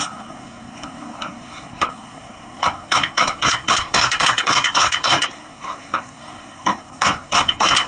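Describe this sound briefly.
Hammer blows on a long brass-rod drift, knocking a steering-head bearing race out of a Honda XL250S frame's headstock. The blows are sharp, ringing metallic strikes that come in three quick runs, with a few single strikes between them.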